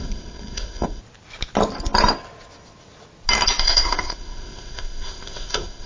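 Clatter and clinking of a bar clamp with plastic jaws being set on a clamping caul and tightened, in two bursts about a second and a half apart, the second a quick run of clicks with a metallic ring.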